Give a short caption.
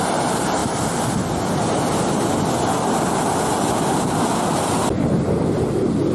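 Sea surf washing onto a sandy beach, a steady rush of noise with wind buffeting the microphone.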